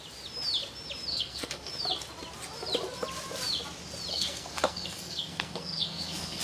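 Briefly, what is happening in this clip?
Chickens clucking.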